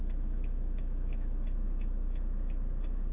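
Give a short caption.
Inside a car.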